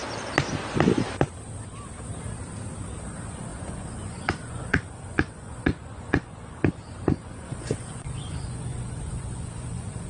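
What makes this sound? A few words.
hammering, birds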